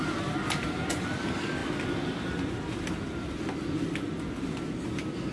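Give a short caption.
Steady low rumble and hum of a cruise ship's interior corridor, the ship's ventilation and machinery noise, with a faint wavering higher whine and a few light ticks.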